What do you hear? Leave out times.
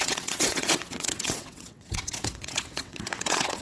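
Foil wrapper of a Panini Mosaic football hanger pack crinkling in the hands and being torn open.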